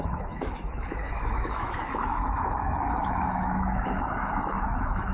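Street ambience: a steady rumble of road traffic, with a low engine hum a little stronger in the middle.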